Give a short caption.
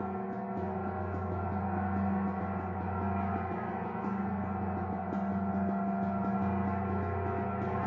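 A 26-inch vintage Zildjian Turkish tam-tam kept sounding with a soft mallet, a sustained shimmering wash with no sharp strokes.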